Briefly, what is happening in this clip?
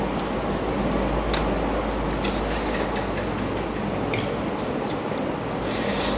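A boy chewing food while eating with his hands.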